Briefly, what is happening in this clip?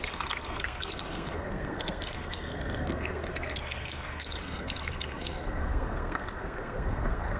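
Shallow stream water rushing over gravel, heard through a GoPro's waterproof housing at and under the surface: a steady muffled rumble with scattered crackles and ticks throughout.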